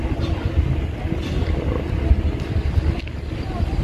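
Wind buffeting the phone's microphone as it moves along the road: a low, uneven rumble.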